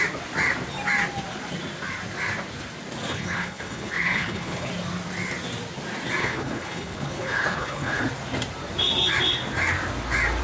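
Crows cawing repeatedly, short harsh calls coming every half second or so in loose runs, over a steady low hum. About nine seconds in, three short high notes cut through.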